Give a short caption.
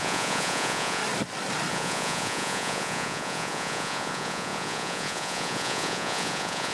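Storm noise: a steady roar of wind and heavy surf breaking against a sea wall, with a few momentary drops in level.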